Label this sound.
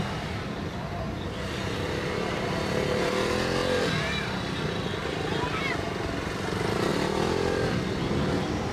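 motorcycle engine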